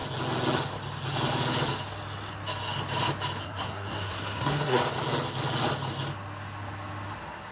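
Wood lathe running with a steady motor hum while a hand-held turning chisel cuts into the end face of a spinning palm-wood block, the cutting noise coming in repeated surges. The cutting stops about six seconds in, the motor hum cuts out about a second later, and a single click follows.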